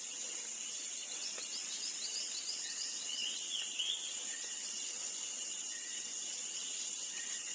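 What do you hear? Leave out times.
Steady high-pitched chorus of insects. Over it come a few faint, brief handling noises while fish are worked free of a net.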